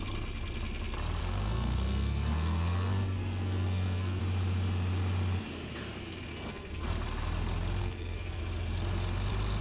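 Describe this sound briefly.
John Deere 4020 tractor's six-cylinder engine running under way.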